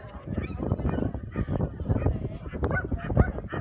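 A dog barking and yelping over and over in quick, short cries.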